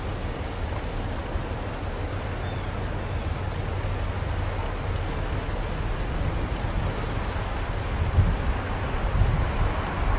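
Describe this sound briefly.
Outdoor field ambience: a steady faint high-pitched drone like insects, over a low wind rumble on the microphone.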